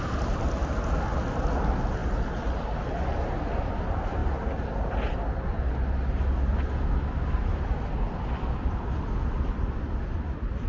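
Steady low rumble of passing road traffic, with wind buffeting the microphone.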